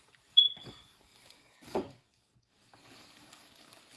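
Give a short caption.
A cloth garment being handled and unfolded on a desk: bursts of fabric rustling and light handling knocks.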